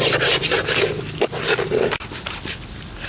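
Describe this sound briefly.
A large knife chopping through giant trevally into a wooden cutting board, cutting the fish into steaks.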